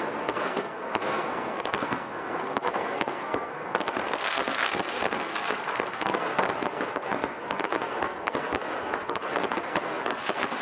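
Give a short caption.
Standard Fireworks multi-shot aerial cake firing a rapid, unbroken barrage: launches and bursts follow one another so closely that they overlap.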